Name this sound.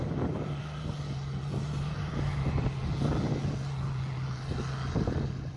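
4x4 engine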